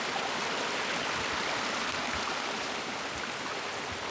Feldberg, Feldsee - up the stream
walking up the hill, following intricate stream, spread onto many smaller veins. finally approaching a place where the water is really gushing.
Feldberg, Germany